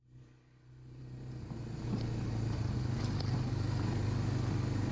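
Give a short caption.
ATV engine running under way, heard close up from the rider's seat as the quad is ridden along a dirt trail; the steady engine note shifts in pitch a few times with the throttle.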